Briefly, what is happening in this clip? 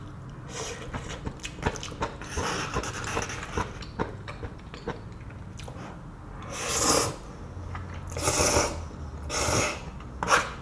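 Close-up eating sounds of a person chewing and slurping black bean noodles with seafood, with small wet clicks and several short noisy slurps.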